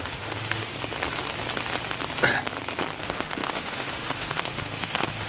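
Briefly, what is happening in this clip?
Steady heavy rain falling on concrete and standing floodwater.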